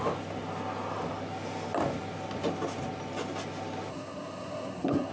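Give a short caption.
A metal round pastry cutter knocking against a cutting board as rounds are cut from scone dough and the cutter is set down: three louder knocks spread through, with fainter handling taps between, over a faint steady hum.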